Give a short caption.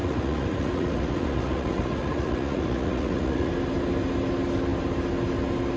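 Steady drone of ship's engine-room machinery: an even rushing noise with a constant low hum.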